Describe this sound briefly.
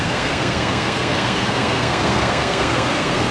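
CNC copy-shaping machine running, its milling spindle and sanding drums spinning as it shapes and sands a wooden workpiece.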